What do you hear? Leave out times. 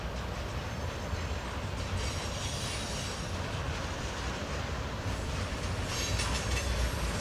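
Freight cars, tank cars and covered hoppers, rolling slowly past with a steady low rumble of wheels on rail.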